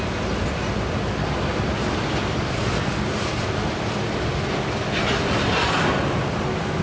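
Loaded freight train of boxcars rolling past at low speed: a steady rumble of steel wheels on rail, with a brief louder burst of wheel and car noise about five and a half seconds in.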